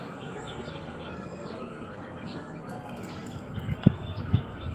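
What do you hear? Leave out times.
Small birds chirping in short, repeated notes over a faint steady outdoor hum.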